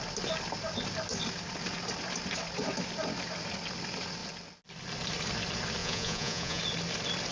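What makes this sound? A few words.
frying food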